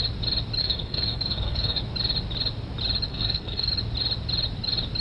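Crickets chirping faintly and steadily, about three short high chirps a second.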